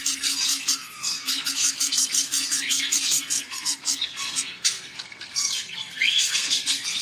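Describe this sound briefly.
Budgerigars in a nest box calling: a fast, steady run of high-pitched repeated chirps, typical of chicks begging while being fed, with short rising squawks mixed in and a steady low hum underneath.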